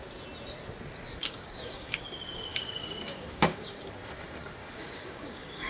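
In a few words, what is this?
bird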